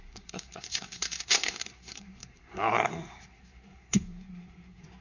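Trading cards being handled and flipped through by hand: a quick run of light clicks and slides, a short denser rustle about three seconds in, and one sharp click about four seconds in.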